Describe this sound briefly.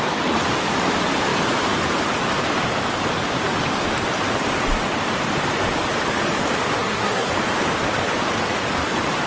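Fast mountain creek rushing steadily over rocks and small rapids.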